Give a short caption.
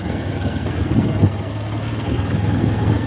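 Motorcycle engine running as the bike is ridden, with road noise.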